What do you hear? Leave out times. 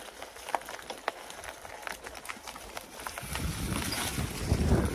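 Mountain bike rolling fast down a dirt trail covered in dry leaves, with tyre crunch and small clicks and rattles.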